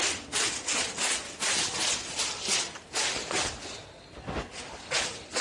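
Kite string swishing through the flyer's hand as he pulls it in with quick tugs, about two to three strokes a second, easing off about four seconds in before two more sharp tugs near the end.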